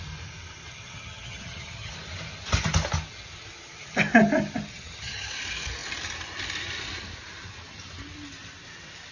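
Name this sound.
toy train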